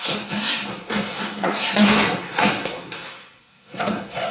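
Clattering and clunking of a Troy-Bilt walk-behind leaf blower being shifted into line with the hitch bars to a riding mower, metal parts knocking together. The loudest clank comes about two seconds in, and there is a short pause a little later before more knocks.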